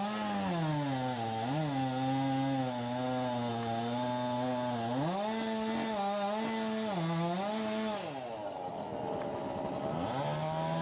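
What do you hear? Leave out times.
Gas chainsaw cutting into a large maple.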